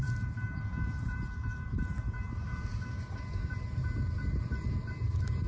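Railroad grade-crossing warning bell ringing in an even, repeating ding over a low rumble, while the crossing signals are activated for an approaching train.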